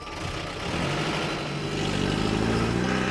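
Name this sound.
car, shovel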